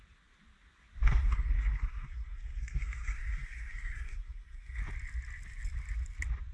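A small boat on the water, with wind buffeting the microphone and a steady hiss of water along the hull, and a few sharp knocks. It is near silent for about the first second, then the noise starts abruptly.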